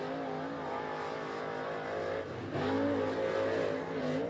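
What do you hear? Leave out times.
Dirt late model race car's V8 engine at racing speed on lap, its note rising and falling through the corners.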